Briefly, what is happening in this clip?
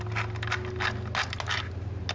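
Small, quick, irregular clicks and ticks from a precision screwdriver turning tiny screws out of the plastic shell of Fat Shark Predator FPV goggles, along with hands handling the plastic. A steady low hum runs underneath.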